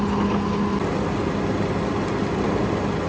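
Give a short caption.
A maize silage harvester's engine and chopper running steadily under load: a constant heavy hum with a low and a higher steady tone.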